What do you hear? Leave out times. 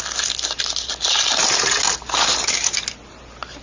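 Foil wrapper crinkling and tearing as it is peeled off a chocolate surprise egg.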